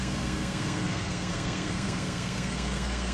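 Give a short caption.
Piston aircraft engines and propellers of a multi-engine warbird, heard inside its cockpit in formation flight: a loud, steady low drone under an even rushing hiss of air noise, unchanging throughout.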